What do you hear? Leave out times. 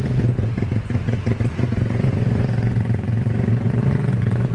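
Motorcycle engine running close by with a steady low throb.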